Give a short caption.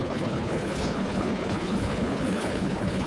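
Korail Line 1 electric commuter train running past on the tracks, a steady rumble of wheels on rail.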